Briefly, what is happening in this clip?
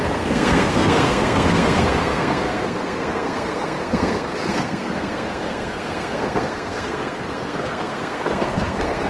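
Sea surf washing against a rocky shoreline, with wind buffeting the microphone.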